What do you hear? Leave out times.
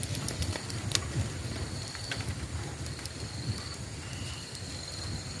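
Small wood campfire crackling, with scattered sharp pops.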